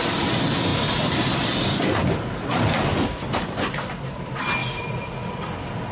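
Tyne and Wear Metro train doors closing: a hiss of air with a steady high tone for about two seconds, then two heavy thuds as the doors shut, followed by a few clicks.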